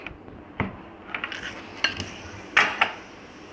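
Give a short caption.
A glass bowl and a knife knocking and clinking on a kitchen counter.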